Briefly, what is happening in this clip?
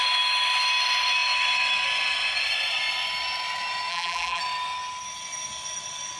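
Sound decoder of a model DB class 143 electric locomotive playing its departure sequence.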